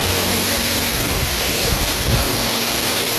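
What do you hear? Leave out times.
Steady rushing of a waterfall, with a low rumble that comes and goes.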